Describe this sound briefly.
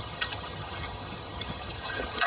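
Wooden panels of a Dobsonian telescope's rocker-box base knocking as the assembled base is handled and flipped over: a few light clicks.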